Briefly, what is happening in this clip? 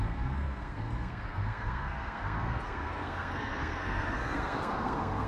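Road traffic on a city street: a vehicle passes.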